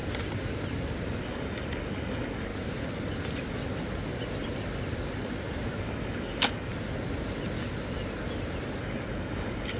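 Split-bamboo strips being woven by hand into a flat panel: faint light clicks and rustles over a steady background hiss, with one sharp, loud clack of bamboo a little past halfway through.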